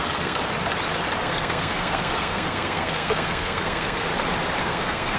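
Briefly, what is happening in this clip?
Rocky mountain waterfall: water rushing and splashing over rocks in a steady, even wash, with a few small splashes standing out now and then.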